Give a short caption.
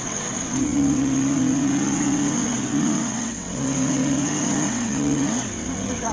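Dirt bike engine close to the microphone, its revs rising and falling as the throttle opens and closes.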